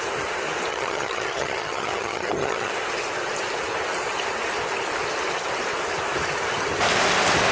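Steady rush of river water flowing over rocks, with one sharp click about two seconds in; the rush becomes louder near the end.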